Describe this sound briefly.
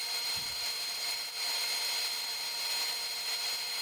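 Large bandsaw running steadily with a constant whine while resawing a board into thin strips for bent lamination.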